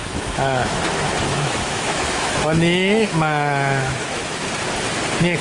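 Rain falling steadily, a dense even hiss.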